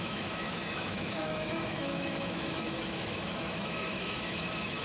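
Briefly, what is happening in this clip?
Steady whine and rush of a parked airliner's auxiliary power unit, with several thin steady high tones over it. Faint voices come and go underneath.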